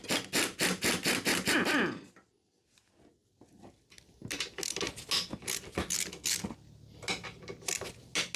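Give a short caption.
Hand tools working the steering stem hardware of an '87 Honda 250X ATV.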